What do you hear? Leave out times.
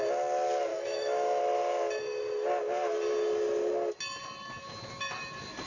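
Steam whistle of Everett Railroad's Alco locomotive No. 11 sounding a series of long and short chime blasts as the engine reaches a road crossing, the grade-crossing whistle signal. Between and under the blasts the locomotive hisses and rumbles as it passes close by.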